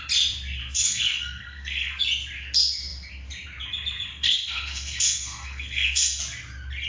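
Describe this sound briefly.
Budgerigars chattering: short, high chirps and calls following one another almost without pause.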